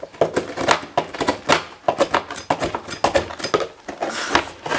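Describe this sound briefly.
A knife scraping and prying at a jam and cream sandwich biscuit on a cutting board: a run of irregular sharp clicks and scrapes.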